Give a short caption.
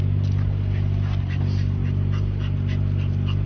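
A vehicle engine idling steadily with a constant low hum, plus a few faint light ticks.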